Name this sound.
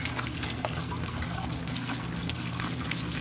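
water spout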